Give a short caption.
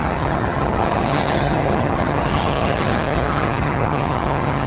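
Road traffic.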